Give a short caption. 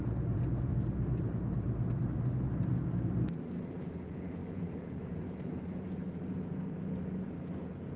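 Steady engine and road rumble heard from inside a moving vehicle.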